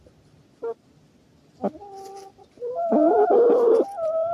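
Chickens clucking and calling: two short clucks, then longer drawn-out calls, the loudest and harshest about three seconds in, followed by a steadier held call and another just before the end.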